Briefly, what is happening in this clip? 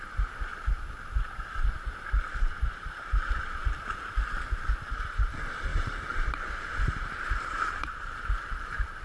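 Shallow seawater sloshing and splashing around a person wading through it, with small waves washing over rocks and now and then a short knock.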